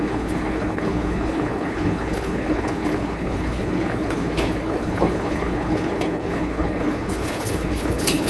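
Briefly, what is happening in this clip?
Knocks and light clinks of a Tefal electric plancha grill's ribbed grill plate and housing being handled and fitted together.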